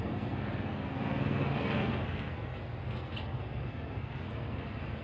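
A vehicle engine running with a steady low hum, growing louder about two seconds in and then easing off, with a short click a little past the middle.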